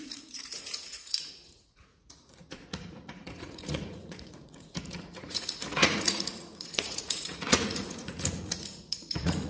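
Keys jangling and a key being turned in the cylinder lock of a steel entrance door, with a run of irregular metallic clicks and rattles from the lock and handle.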